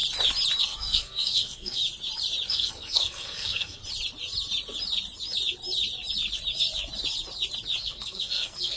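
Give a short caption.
A brood of day-old desi and Kuroiler chicks peeping nonstop, many short, high cheeps overlapping.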